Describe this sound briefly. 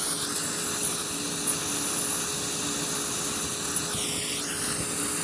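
Air-acetylene brazing torch burning with a steady hissing roar while a copper refrigerant line joint is brazed.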